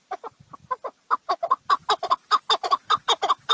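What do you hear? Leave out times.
Chukar partridge calling: a rapid run of repeated chuck notes.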